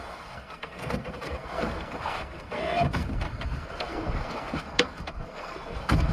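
Water lapping at a small boat's hull, with wind gusting on the microphone and a few sharp knocks on the boat, the loudest near the end.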